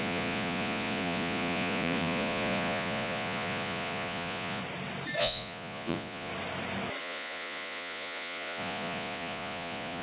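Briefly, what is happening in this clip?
Steady machine hum with a faint whine, and a few light clicks of handling.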